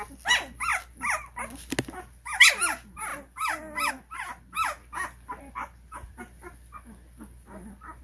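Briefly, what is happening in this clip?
A litter of 12-day-old Cane Corso puppies crying in many short, high calls, some sliding in pitch.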